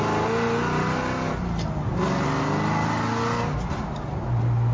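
Ford Coyote V8 of a 1948 Ford Woody restomod accelerating hard, heard from inside the cabin. The engine note climbs, breaks off briefly about one and a half seconds in as a gear is changed, climbs again, then drops back to a steady lower drone near the end.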